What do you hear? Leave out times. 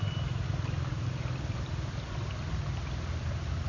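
An engine running steadily with a low hum.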